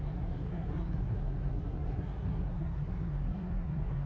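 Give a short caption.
Steady engine drone and road noise of a car cruising at an even speed, heard from inside the cabin. With no window glass in the car, wind and tyre noise come straight in.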